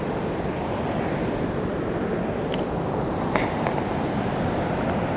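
Fast-flowing river current rushing steadily, with a couple of faint clicks about two and a half and three and a half seconds in.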